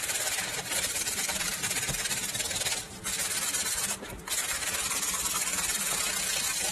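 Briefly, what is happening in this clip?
Stiff-bristled dish brush scrubbing a Tonka toy truck's black rubber tire in soapy water.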